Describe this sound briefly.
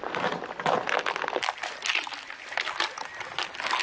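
A camel chewing spiny cactus.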